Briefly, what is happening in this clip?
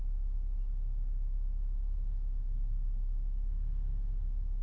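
Peugeot 406 on the move: a steady low rumble of engine and road noise.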